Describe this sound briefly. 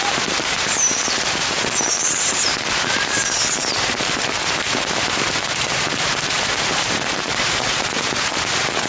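Steady rain falling on tree foliage: a dense, even patter.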